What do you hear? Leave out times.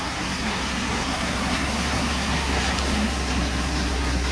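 Bentley Continental GT Speed's engine idling: a steady low hum that grows gradually louder as it nears the exhaust.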